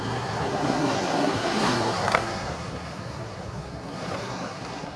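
Wind and surf noise, swelling to a peak about two seconds in and then easing.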